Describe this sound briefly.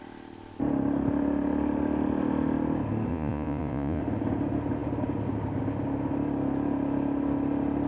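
Suzuki DR-Z400 dual-sport motorcycle's single-cylinder engine running.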